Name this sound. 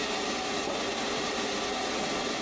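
vacuum cleaner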